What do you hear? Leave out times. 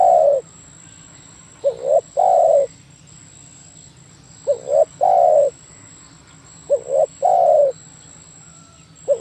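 Spotted dove cooing.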